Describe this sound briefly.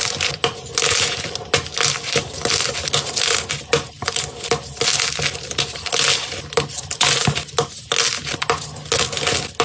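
Blocks of crunchy white gym chalk (magnesium carbonate) being snapped and crushed between the hands: a constant run of dry, sharp cracks and crunches.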